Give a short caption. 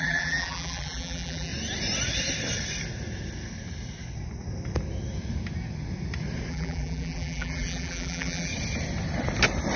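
Electric motor of an Arrma Infraction RC monster truck whining as it accelerates away across grass, with the whine rising in pitch.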